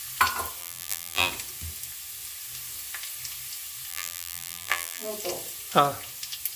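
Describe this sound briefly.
Sliced shallots and curry leaves sizzling in hot oil in a pot, a steady faint hiss with fine crackles.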